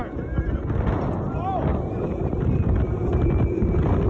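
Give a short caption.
West Coast Racers roller coaster train running fast along the track, with the wind rushing over the microphone and the train rumbling.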